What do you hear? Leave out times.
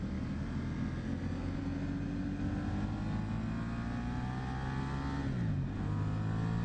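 Ducati XDiavel's 90-degree L-twin engine under hard acceleration.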